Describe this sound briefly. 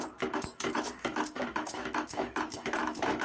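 Wooden spatula scraping and knocking against a non-stick kadhai while thick, sticky sabudana-milk batter is stirred and mashed. The batter has cooked down and is starting to leave the sides of the pan. The clicks come in rapid runs.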